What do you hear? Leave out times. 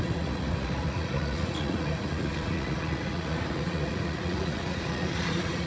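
Union Pacific manifest freight train's cars rolling past: a steady rumble of steel wheels on the rails with continuous clatter.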